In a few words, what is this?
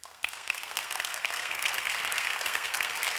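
audience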